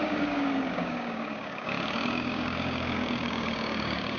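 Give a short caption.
Coconut-husk coir fibre processing machines running: a steady electric-motor hum with several held tones under a dense mechanical rattle.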